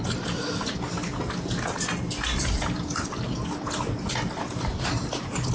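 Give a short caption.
Close-up eating sounds of people chewing biryani with open mouths.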